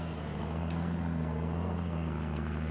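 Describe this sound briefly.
Engines of 4x4 off-road vehicles driving slowly past through snow at low revs, a steady low rumble.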